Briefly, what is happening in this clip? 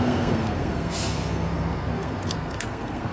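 A vehicle engine droning in the background.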